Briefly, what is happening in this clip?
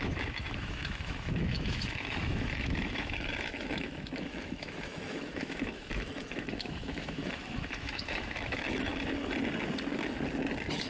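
Full-suspension mountain bike ridden fast down a rough dirt singletrack: tyres rumbling over dirt and roots, with frequent irregular knocks and rattles from the bike on the bumps.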